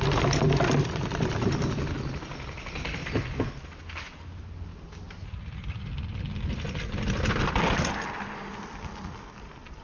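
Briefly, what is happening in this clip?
A mountain bike riding over trail ground and stairs, with tyre noise, rattling and clatter.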